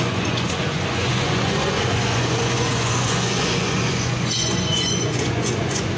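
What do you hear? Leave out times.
A large steel knife scraping scales off a tilapia on a wooden cutting board.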